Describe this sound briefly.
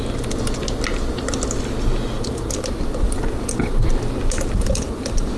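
Silicone spatula scraping thick sea moss gel out of a nonstick pot into a plastic blender cup: scattered, irregular light clicks and taps of spatula and pot rim against the cup as the gel slides out.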